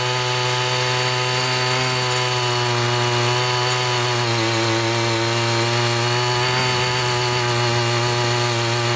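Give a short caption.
Small 3.3 hp engine of a CY50 mini power tiller running at high speed while its rotary tines churn into the soil.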